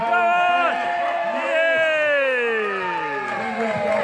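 Spectators shouting and cheering, many voices overlapping, with one long call falling in pitch through the second half.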